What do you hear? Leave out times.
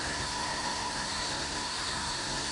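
FPV quadcopter's brushless motors and propellers whining steadily, the pitch wavering slightly up and down as the throttle changes.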